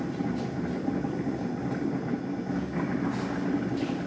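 Hamilton Beach coffee maker percolating, a steady low rumble.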